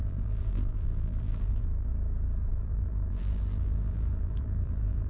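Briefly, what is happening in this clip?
Car being driven, heard from inside: a steady low rumble of engine and tyres, with a few brief rushes of hissing noise now and then.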